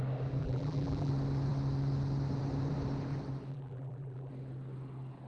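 Draco's Pratt & Whitney PT6A-28 turboprop flying by: a loud, steady propeller drone with a rushing noise over it. About three and a half seconds in, the sound drops in level and loses most of its hiss.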